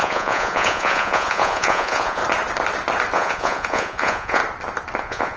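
Small audience applauding, many hands clapping densely and thinning out near the end.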